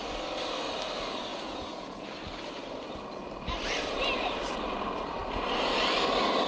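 Traxxas TRX-6 6x6 RC truck's electric motor and drivetrain whining as it is driven, the pitch rising and falling with the throttle. It gets louder partway through and stays louder near the end.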